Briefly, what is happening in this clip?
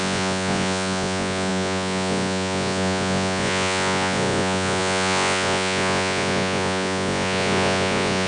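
Pressure washer running: the pump motor hums steadily under the hiss of the high-pressure water jet striking a car's muddy front bumper.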